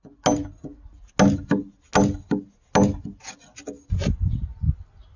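A hammer striking a chisel into a timber beam, about eight sharp, irregularly spaced knocks that break out the waste from a chainsaw-cut joint. Near the end comes a short stretch of the chisel scraping and paring the wood.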